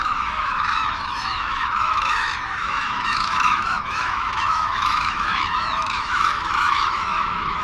Arasaki Crane Centre ... Izumi ... calls and flight calls from white naped cranes and hooded cranes ... cold windy sunny ... Telinga ProDAT 5 to Sony minidisk ... background noise ... wheezing whistles from young birds ...